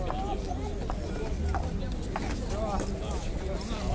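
Concrete paving stones being prised up and knocked against each other, a few irregular sharp stone-on-stone clacks, over the chatter of a crowd.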